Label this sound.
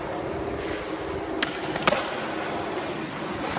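skateboard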